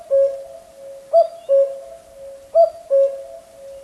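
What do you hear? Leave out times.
Common cuckoo calling its two-note "cu-ckoo".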